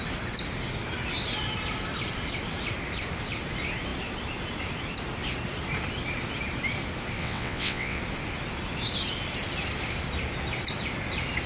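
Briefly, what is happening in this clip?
Forest ambience.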